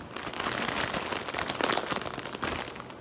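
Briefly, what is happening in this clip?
A zip-top plastic bag crinkling and a cloth towel rustling as they are handled, unwrapped and wrapped again, in irregular bursts.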